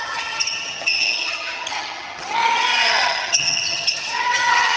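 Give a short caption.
Many children's voices shouting and calling together in a large gym hall, with a few sharp thuds of a dodgeball being thrown, caught or bouncing on the wooden floor, about three in all.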